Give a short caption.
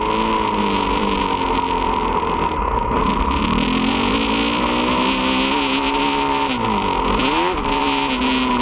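Motocross bike engine revving up and falling back again and again as the rider accelerates and backs off around the dirt track.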